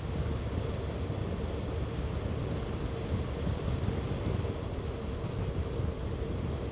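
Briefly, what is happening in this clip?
Motorcycle cruising at a steady speed: even engine drone mixed with wind and road rush on the microphone, with no change in pace.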